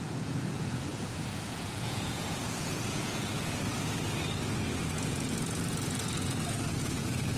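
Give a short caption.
Street traffic noise: motorcycles and cars passing on a wet road.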